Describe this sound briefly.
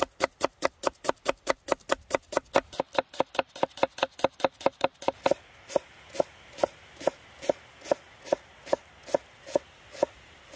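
An onion's dry papery skin crackling and tearing as it is peeled, a few short bursts.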